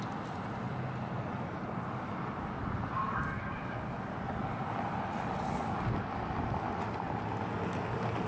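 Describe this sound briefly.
Steady low rumble of an Amtrak GE P42 diesel locomotive running at low throttle as the train stands or creeps toward the switch, with outdoor noise mixed in.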